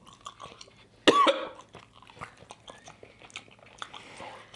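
A man coughs once, loud and sharp, about a second in, from the burn of very spicy fried chicken. Small chewing and mouth clicks run between, and near the end he blows out a breath through pursed lips against the heat.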